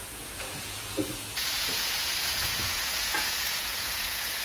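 Pork belly, sausages and vegetables sizzling on a griddle: a steady hiss with an occasional faint pop. It is fainter at first, jumps louder about one and a half seconds in, and cuts off just before the end.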